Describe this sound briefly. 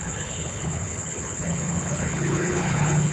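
Crickets chirring in a steady, unbroken high-pitched night chorus.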